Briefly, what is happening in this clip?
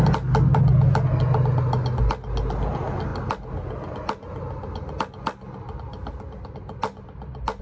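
Drumsticks played on a drum practice pad: fast rolls.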